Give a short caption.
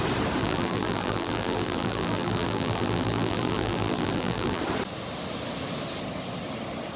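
Steady rush of water pouring through the open gates of a dam spillway.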